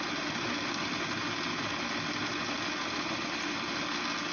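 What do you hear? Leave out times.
Warco lathe running steadily, with a 10 mm end mill in the headstock collet milling a flat on a clamp bolt. A constant machine hum with a thin high whine above it.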